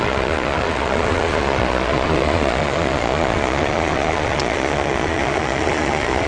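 Steady rush of churning water from a departing cargo ship's propeller wash, over a low rumble from the ship.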